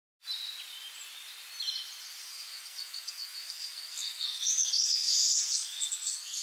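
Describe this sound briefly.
Birds chirping, many short, quick high calls over a steady hiss of outdoor background.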